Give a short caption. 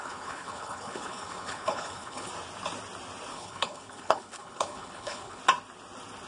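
Squid, chicken, cabbage and shirataki sizzling in squid ink in a frying pan as they are stirred.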